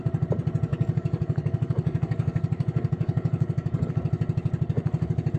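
A small engine running steadily at a fast, even pulse of about ten beats a second.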